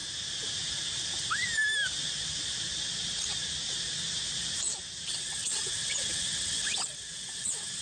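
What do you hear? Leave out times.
Baby macaque giving short, high squeaks that rise and fall, a handful of times, among scattered sharp clicks and rustles over a steady high-pitched hiss.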